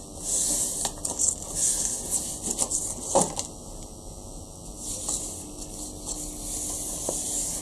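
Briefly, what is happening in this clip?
Folded paper flowers rustling and sliding over a wooden tabletop as hands gather them, in irregular scratchy bursts.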